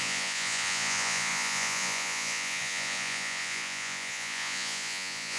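Steady wash of small waves on the Lake Superior shore, an even rushing hiss with no breaks.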